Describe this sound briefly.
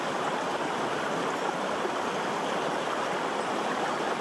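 Shallow, rocky mountain stream rushing steadily over stones.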